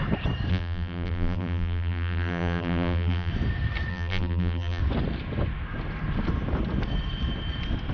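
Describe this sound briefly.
Wind buffeting the action camera's microphone: a loud, uneven low rumble throughout, with scattered brief clicks and knocks over it.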